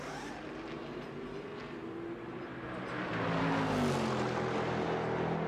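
Race car engines running, one growing louder about three seconds in, its pitch sliding down around four seconds as it goes by.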